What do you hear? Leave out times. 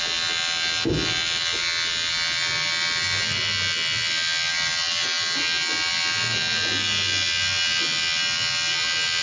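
Small battery-powered pet nail grinder buzzing steadily with a high whine as it files a puppy's claws.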